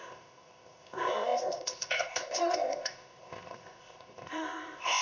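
Baby laughing and squealing in two bouts of high-pitched, up-and-down vocal sounds, starting about a second in and again near the end.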